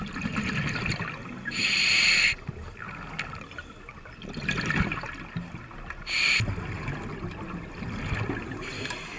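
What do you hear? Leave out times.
Scuba regulator breathing underwater.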